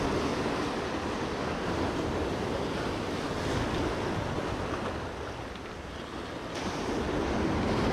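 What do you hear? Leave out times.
Ocean surf breaking and washing in over a rocky shore, swelling and ebbing in several slow surges.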